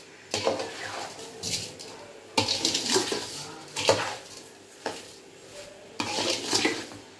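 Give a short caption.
Flat metal spatula scraping against a large metal kadai while stirring grated carrot and sugar, in clusters of quick scraping strokes with short pauses between. This is the sugar being mixed into carrots already fried in ghee, for carrot halwa.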